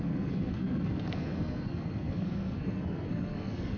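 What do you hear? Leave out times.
CSX intermodal freight train's loaded flatcars rolling past: a steady rumble of wheels on rail, heard through the windshield of a car.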